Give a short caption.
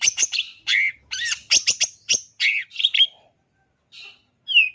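Long-tailed shrike singing: a fast run of sharp, varied chirps and whistles.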